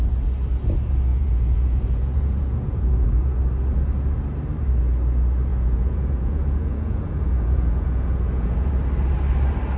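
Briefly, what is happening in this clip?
A car driving on a city road.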